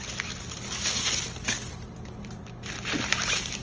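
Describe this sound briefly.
Plastic crinkling and rustling as strips of small sealed bags of diamond painting drills are handled and laid down.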